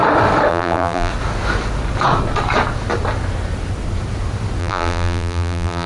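Clattering knocks of hard scooter parts being handled and set down. There is a loud burst of clatter near the start, another around two seconds in, and a single sharp knock about four and a half seconds in, over a steady low hum.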